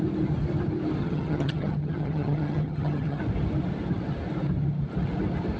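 Steady in-car road noise from a car driving in heavy rain: a low engine and tyre drone with tyres running on the soaked road.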